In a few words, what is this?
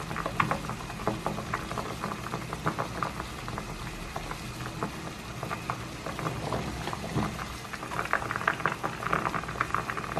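boiling water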